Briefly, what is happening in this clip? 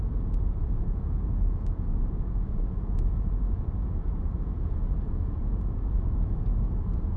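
Steady low road rumble of a car cruising at speed on a dual carriageway, tyre and engine noise heard from inside the car, with a few faint ticks scattered through it.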